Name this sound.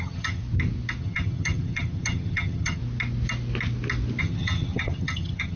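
mantel clock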